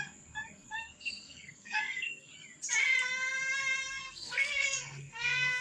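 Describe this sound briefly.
Domestic cats and kittens meowing: a few short, high-pitched mews.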